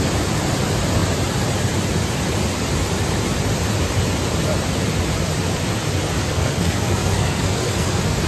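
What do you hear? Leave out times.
Waterfall pouring into a pool: a steady, even rush of falling water.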